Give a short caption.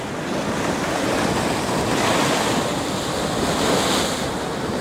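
Heavy ocean surf breaking and washing onto a beach, with wind on the microphone.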